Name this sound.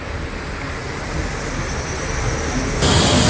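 stream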